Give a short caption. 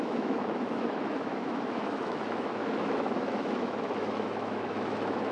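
Eurocopter AS332 Super Puma helicopter hovering with a slung load, its main rotor and twin turboshaft engines running in a steady, unbroken drone.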